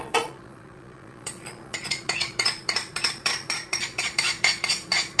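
Metal spoon scraping and clinking against a small ceramic saucer as ghee is scraped off into a frying pan: a couple of taps at first, then from about a second and a half in a quick run of about five clinks a second. A steady low hum runs underneath.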